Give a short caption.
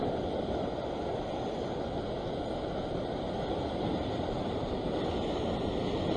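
Ocean surf breaking and washing over a rocky shore ledge: a continuous rush of churning water.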